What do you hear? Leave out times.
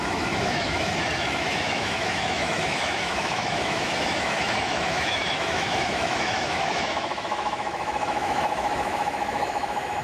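Class 390 Pendolino electric trains running through at speed.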